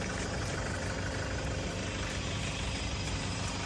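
Steady low engine-like rumble with no firework bangs.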